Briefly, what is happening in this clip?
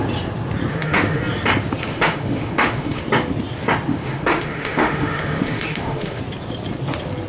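Irregular light clicks and taps from hands shaping dough over a steel bowl.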